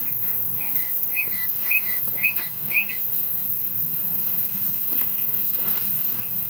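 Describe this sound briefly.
Quail calling.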